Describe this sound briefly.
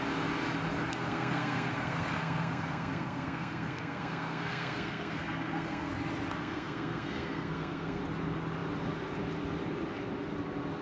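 Heavy diesel farm machinery at work on silage: forage harvester and tractor engines running steadily under load, a loud drone with a pitched whine that wavers slightly.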